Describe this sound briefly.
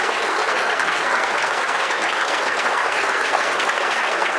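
A large audience applauding steadily, many hands clapping densely together.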